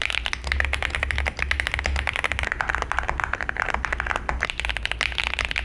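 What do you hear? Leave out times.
Fast, continuous typing on a plastic-cased TKL mechanical keyboard with a polycarbonate plate (Epomaker Shadow S), as a sound test of three switch and keycap setups.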